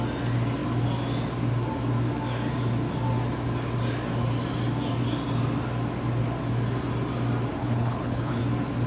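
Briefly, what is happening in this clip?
Steady low mechanical hum with a slight regular waver, over a faint room noise.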